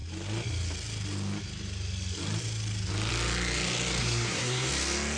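Motorcycle engine running and being revved.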